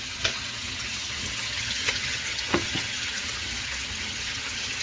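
Chopped onions frying in hot oil in a pot: a steady sizzle with a few sharp crackles scattered through it.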